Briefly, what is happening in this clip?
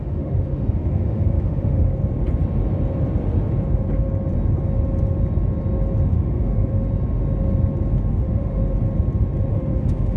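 Jet airliner's engines heard from inside the cabin over the wing during the climb after takeoff: a loud, steady rumble with a constant droning tone running through it.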